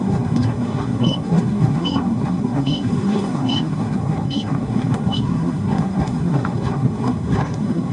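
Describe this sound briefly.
Steady low rumble of a motor vehicle on the move.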